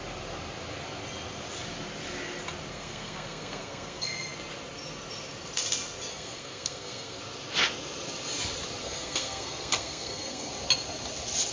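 Dishes and utensils clinking and knocking now and then over a steady low rumble of background noise, with a few sharper clinks in the second half, the loudest a little past the middle.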